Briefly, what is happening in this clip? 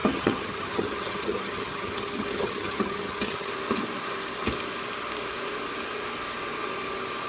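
Small clicks, knocks and rattles of a plastic transforming robot figure's parts being handled and folded, over a steady hiss.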